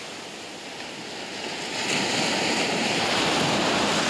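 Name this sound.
ocean waves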